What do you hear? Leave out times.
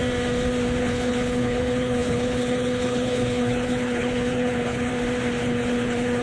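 Motorboat engine running steadily, holding one unchanging pitch with no revving up or down.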